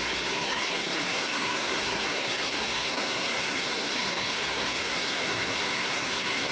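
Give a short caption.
A steady, even rushing noise with a faint hum in it, unchanging throughout, like a fan or blower running close by.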